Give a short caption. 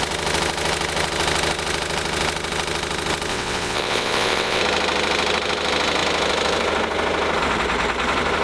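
An old excavator's diesel engine running loud and steady after being revived from years of sitting. It is smoking heavily, which is taken as a sign that mechanical problems remain.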